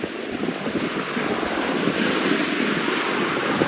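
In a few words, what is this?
wind and waves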